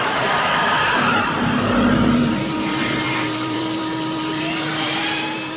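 Film sound of a DeLorean sports car revving its engine and spinning its tyres, with a steady hum joining about one and a half seconds in.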